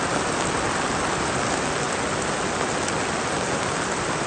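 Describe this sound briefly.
Steady thunderstorm rain falling, an even hiss that holds the same level throughout.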